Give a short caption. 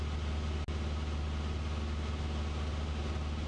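Cessna 150's four-cylinder Continental O-200 engine and propeller droning steadily in cruise, heard inside the cabin.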